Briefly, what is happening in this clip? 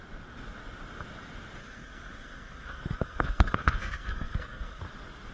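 Ocean surf surging and churning through a narrow rock channel.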